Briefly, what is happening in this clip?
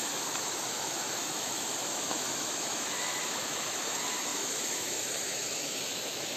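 Mountain waterfall cascading over boulders into a stream: a steady, unbroken rush of falling water.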